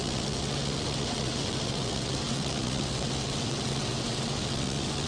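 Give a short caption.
Small helicopter in flight, heard from inside the cabin: a steady, loud drone of engine and rotors with a low hum.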